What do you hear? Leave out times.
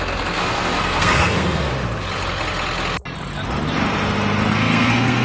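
Ford F-350's 7.3 L Power Stroke V8 turbo-diesel running as the truck is driven onto a shop lift, with a few short knocks.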